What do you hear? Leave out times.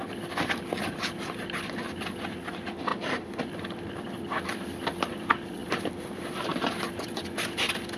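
Hands rubbing and unwrapping a sheet of packing foam, an irregular run of scrapes, rustles and small clicks.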